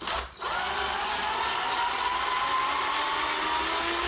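Cordless electric screwdriver backing out a screw: a click, then its motor whines steadily for almost four seconds, the pitch creeping slowly upward, and it winds down at the end.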